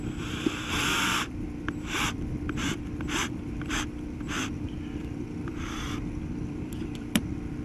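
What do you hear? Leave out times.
Cordless drill driving a self-tapping screw into an RV's side wall. It gives two longer runs.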